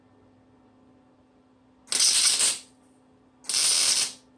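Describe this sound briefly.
Welding arc laying a series of short stitch welds on a steel radiator-mount bracket.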